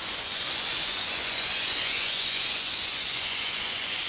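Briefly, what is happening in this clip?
Diesel-heated steam car wash machine running, with a loud, steady high-pitched hiss of pressurised steam.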